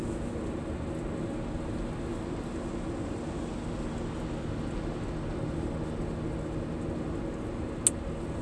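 Steady engine and road noise heard inside a car's cabin while cruising at highway speed, with one short tick about eight seconds in.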